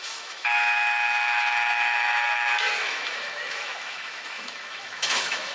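Ice rink scoreboard buzzer sounding once, a steady harsh tone of about two seconds that starts abruptly, over faint arena voices. It is the buzzer that ends play, after which the team gathers around its goalie. A short, loud burst of noise follows near the end.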